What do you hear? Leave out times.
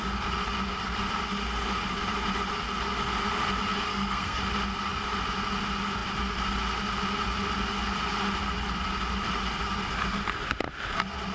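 2006 Yamaha YZF-R1's inline-four engine with a Yoshimura titanium exhaust running steadily on the road, heard from a camera mounted on the bike.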